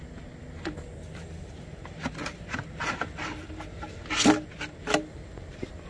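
Plastic air intake duct being twisted and pulled free of an ATV's frame: plastic rubbing and scraping against the frame, with two louder knocks about four and a half and five seconds in.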